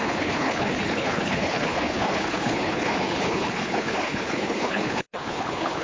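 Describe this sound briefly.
Water pouring from a pipe into a glass fish tank, a steady splashing on the water surface.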